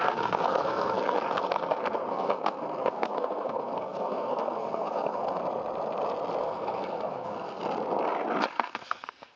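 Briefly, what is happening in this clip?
Skateboard wheels rolling over rough asphalt.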